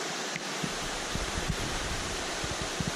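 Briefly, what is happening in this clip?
Small forest waterfall pouring into a rocky pool, with the stream running out over rocks: a steady rush of falling and running water.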